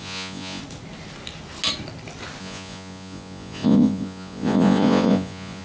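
Handling noises from a stretched canvas being picked up and moved. A light click comes about one and a half seconds in. A sharper knock follows about three and a half seconds in, then a short rattling scrape as the canvas is gripped and shifted on its plastic supports.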